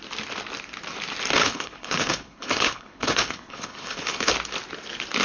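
Black plastic bin bag crinkling and rustling in irregular bursts as it is pulled at and cut open with a box cutter.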